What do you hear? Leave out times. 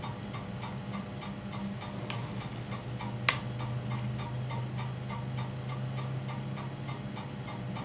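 Filmstrip projector running with a faint low hum and a faint steady ticking.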